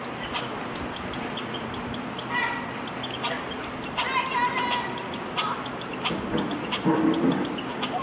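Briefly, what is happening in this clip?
Birds chirping.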